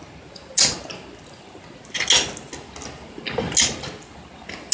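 Close-miked mouth sounds of someone chewing fried chicken: four short, sharp clicks about a second and a half apart.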